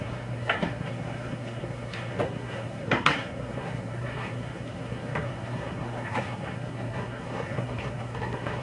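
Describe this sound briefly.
Plastic clicks and knocks as a plastic firewall trim panel is pried and pulled loose in a car's engine bay. A few sharp snaps stand out.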